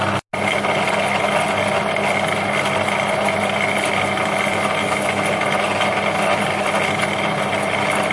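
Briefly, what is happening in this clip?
Small metal lathe running at its slowest spindle speed under power feed while a scissor knurling tool rolls a knurl onto a thin rod: a steady mechanical hum with a fixed whine.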